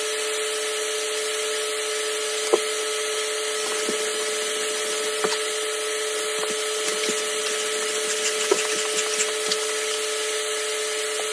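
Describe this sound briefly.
A steady room hum with a constant tone and a light hiss, broken by a handful of short knocks and creaks from a person's hands and knees on a hardwood floor during push-ups.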